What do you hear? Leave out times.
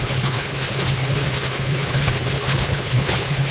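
Cleaver chopping raw pork belly on a wooden cutting board.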